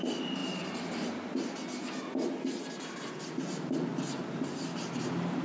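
Marker pen writing on a whiteboard: light scratchy strokes with small ticks as the tip lands, and a brief high squeak near the start.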